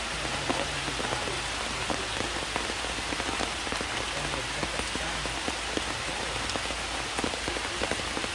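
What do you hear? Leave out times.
Heavy rain falling steadily.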